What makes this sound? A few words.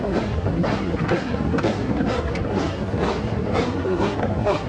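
freight train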